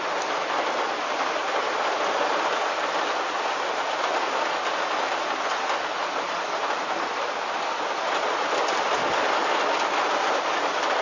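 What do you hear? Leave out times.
Heavy downpour: a dense, steady hiss of rain with scattered sharp ticks.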